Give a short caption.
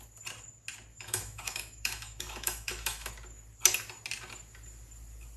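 Irregular light clicks and small metallic knocks from hands and tools working on a 125cc pit bike's carburetor and intake, taking the carb off for cleaning.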